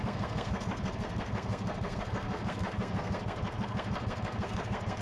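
Small engine running steadily at idle, a low, even, rapid pulse.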